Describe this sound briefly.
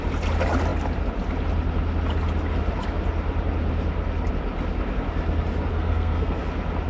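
Steady rush of a fast-flowing river running over stones, with a deep constant low rumble underneath.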